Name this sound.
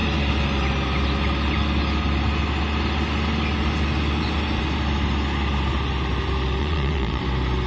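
tractor engine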